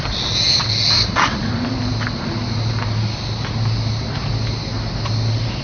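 Steady high-pitched chorus of insects, with a short louder chirp about a second in and a single sharp click about one and a half seconds in.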